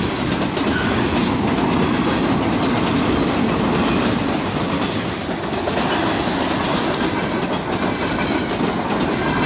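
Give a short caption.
Freight cars rolling steadily past at close range: a continuous rumble of steel wheels on rail, with repeated clicks as the wheels cross the rail joints.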